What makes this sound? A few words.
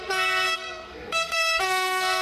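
train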